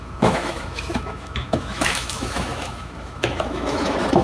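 Cardboard box being handled by a child's hands: scattered light taps and scrapes on the cardboard, with a brief rustle about two seconds in.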